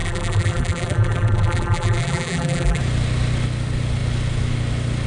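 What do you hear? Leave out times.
A vehicle engine running steadily at riding speed, a low even hum over rushing noise from tyres on the gravel road.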